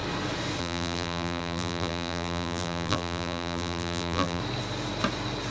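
Wooden rolling pin rolling out a sheet of pastry dough on a mat: soft rubbing with a few light knocks, over a steady hum.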